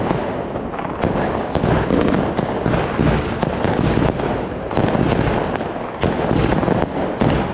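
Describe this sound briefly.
Fireworks and firecrackers going off in a dense, unbroken barrage of overlapping bangs and crackles.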